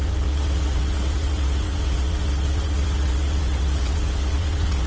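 Loud steady low-pitched hum with a faint even hiss, with no change throughout: the constant background noise of the recording.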